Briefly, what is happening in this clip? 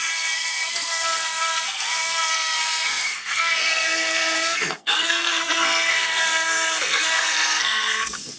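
Handheld electric power tool running in bursts, its motor whine shifting up and down in pitch and cutting out briefly several times.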